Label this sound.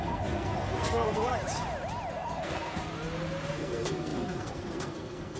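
police siren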